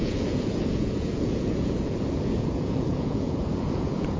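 Wind buffeting the microphone over the wash of ocean surf, a steady noise that holds without a break.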